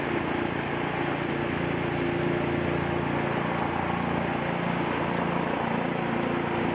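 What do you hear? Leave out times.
Heavy-duty tow truck's diesel engine running steadily during a vehicle recovery.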